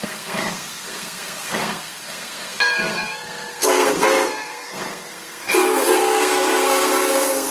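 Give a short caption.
Steam locomotive moving slowly under steam.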